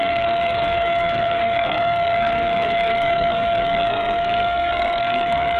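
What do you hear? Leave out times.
Electric motor of an RC foam F-18 jet on a 4S battery running near full power, heard from a camera mounted on the plane.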